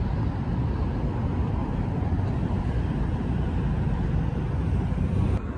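Steady city street traffic noise, a wash of passing vehicles. About five and a half seconds in it turns a little quieter and duller.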